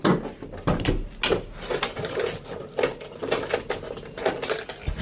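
Metal apartment front door being unlocked from inside: a run of sharp, irregular clicks and rattles from the lock mechanism and lever handle, with a heavier clunk near the end.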